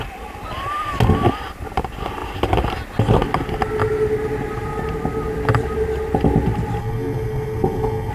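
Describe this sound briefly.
Wind buffeting a camera microphone in flight under a tandem paraglider: a steady rumbling rush with thin whistling tones that hold and waver.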